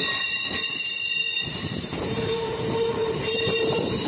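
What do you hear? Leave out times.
Railroad cars rolling along the track, heard from an open gondola car.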